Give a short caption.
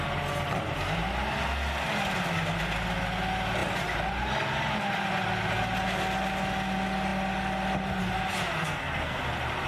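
Automated side-loader garbage truck's diesel engine, revving up and dropping back again and again as it drives the hydraulic lifting arm, with a few short air-brake hisses.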